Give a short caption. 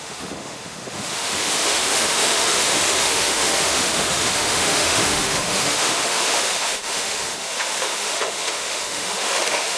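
Hurricane-force wind blowing hard and steadily, with gusts buffeting the microphone.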